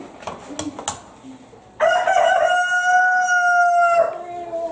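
A rooster crowing once: a single long call held on one note for about two seconds, starting about two seconds in and dropping slightly at the end into a short lower tail. Before it there is soft rustling and tapping of leaves being handled.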